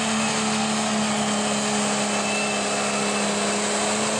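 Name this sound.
tractor engine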